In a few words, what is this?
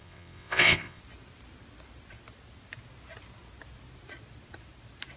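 paint brush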